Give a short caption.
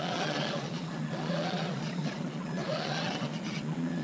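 Traxxas TRX-4 RC crawler's electric drivetrain whining as the truck drives across sand toward the creek, over a steady hiss of flowing water.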